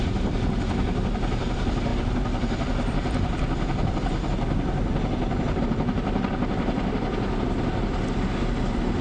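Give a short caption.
Boeing CH-47 Chinook tandem-rotor helicopter hovering low over the water, its two rotors beating steadily with the whine of its turbines, while it dips and fills a slung water bucket.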